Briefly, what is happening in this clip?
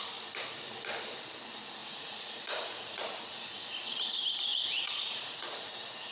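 Pileated woodpecker pecking and chipping into a rotten fallen log as it forages.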